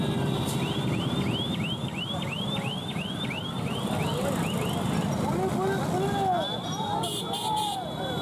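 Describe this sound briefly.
A slow procession of many motorcycles and scooters riding past, engines running under a crowd of people shouting, with horns sounding.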